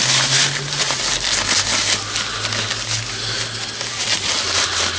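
Paper towel crumpling and rustling in gloved hands as grease is wiped off a hammer-drill piston, in a quick run of small rustles.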